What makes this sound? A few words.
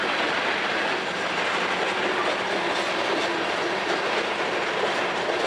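freight train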